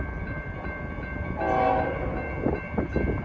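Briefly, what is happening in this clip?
Freight train diesel locomotive horn.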